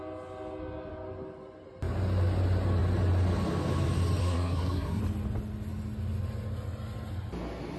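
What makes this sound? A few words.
train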